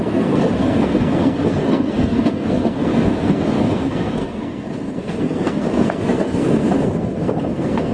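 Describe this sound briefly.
Steady running noise of a moving goods train's wheels on the rails, heard from the open veranda of a brake van.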